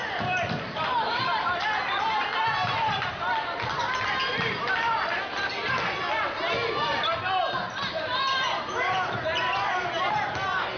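Basketball dribbling on a hardwood gym floor, with many indistinct overlapping voices of players and spectators shouting and talking throughout.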